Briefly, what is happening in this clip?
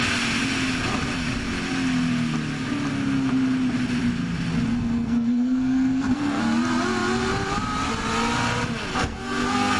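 1965 Shelby Cobra's Ford V8 at racing speed, heard from the open cockpit. The engine note climbs under acceleration, drops at gear changes and lifts, and climbs again several times, over a steady rush of wind and road noise.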